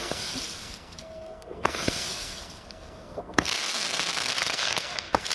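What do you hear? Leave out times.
Weco Elysium 16-shot firework mine battery firing.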